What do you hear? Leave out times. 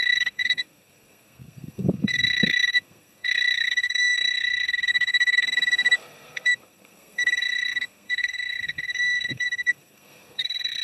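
Handheld metal detector pinpointer probed through soil, giving a steady high buzzing tone that switches on and off as the tip nears and leaves a buried metal target.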